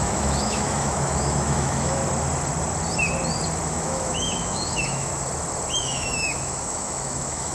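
Late-summer outdoor ambience: a steady, high-pitched drone of crickets and other insects, with birds giving short, down-slurred chirps at intervals, over a faint low hum.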